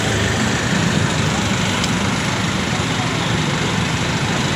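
A coach's engine running steadily as the bus pulls away, mixed with surrounding traffic of motorcycles and minibuses.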